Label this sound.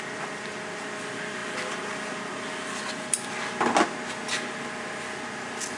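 snips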